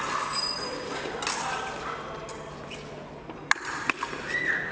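Steel epee blades striking twice in a quick exchange, two sharp metallic clinks under half a second apart, followed by a short steady high beep. Voices murmur in the background.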